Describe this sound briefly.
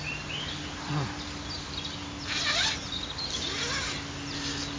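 Wild birds singing and calling: scattered short chirps.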